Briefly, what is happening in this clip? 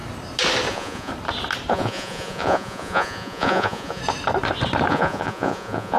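Handling knocks and clatter.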